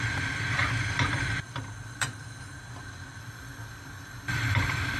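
A metal spoon stirring thick oatmeal in a stainless steel pot, with a few light clicks and taps of metal on metal and a low steady hum. It goes quieter in the middle and picks up again near the end.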